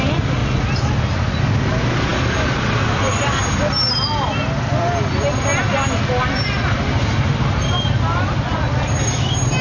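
Busy open-air market: several people talking over a steady low rumble of traffic engines.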